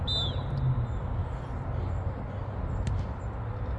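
Steady low outdoor rumble with a brief high whistle blast about a third of a second in, a referee's whistle, and a single sharp knock about three seconds in.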